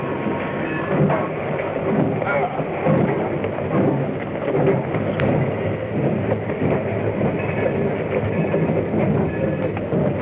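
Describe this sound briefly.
Steady rumble and clatter of vehicles on the move, running without a break, heard on an old soundtrack that is dull and hissy.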